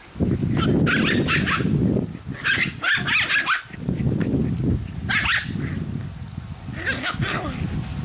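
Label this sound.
puppies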